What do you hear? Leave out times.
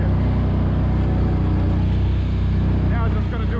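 Argo all-terrain vehicle's engine running under load as it drives through mud, its note shifting in pitch a few times as the throttle changes.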